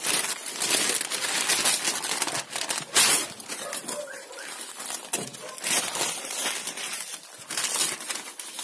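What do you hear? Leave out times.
Newspaper masking paper and blue masking tape being pulled off a van's freshly painted panels by hand, crackling and tearing.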